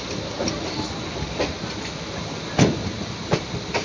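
Passenger train running along the track, heard at a carriage window: a steady rumble of wheels on rail with irregular sharp clacks, the loudest just under three seconds in.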